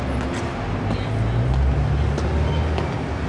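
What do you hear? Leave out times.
Street traffic.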